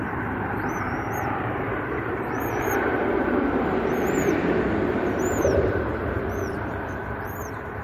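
Traffic noise from a vehicle driving across the highway bridge overhead, building to its loudest midway and then fading away. A small bird chirps repeatedly.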